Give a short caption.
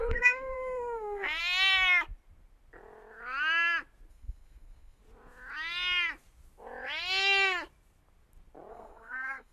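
Domestic cats meowing.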